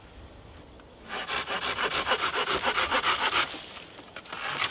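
Folding hand saw cutting through a wooden pole. Quick, even back-and-forth strokes start about a second in and stop a little past halfway, followed by quieter scraping.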